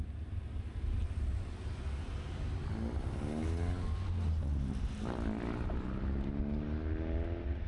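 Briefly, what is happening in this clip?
Steady low wind rumble on the microphone of an action camera on a moving bicycle.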